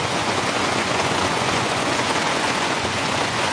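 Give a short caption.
Heavy rain falling steadily, splashing on wet concrete.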